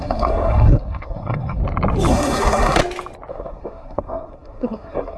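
Helmet-camera handling noise from a player scrambling through dry brush and up a sandy slope: rustling, scuffing steps and knocks on the microphone, with a heavy thump about a second in and a short hissing scrape around the middle.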